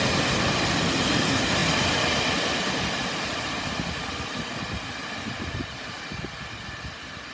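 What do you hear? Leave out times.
Taiwan Railways passenger train running through an underground station without stopping.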